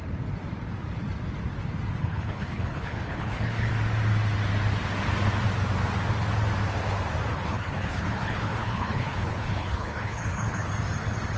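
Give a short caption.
Freight cars rolling past.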